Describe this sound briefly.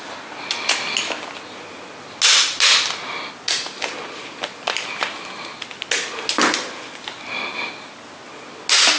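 Torque wrench clicking as cylinder head bolts are brought to 70 ft-lb, with smaller ratcheting clicks as the wrench is worked and reset on each bolt.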